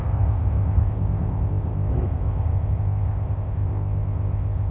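Steady low rumble of motor vehicles, with a man's drawn-out closed-mouth 'mmm' hum over the first two seconds that falls away at its end.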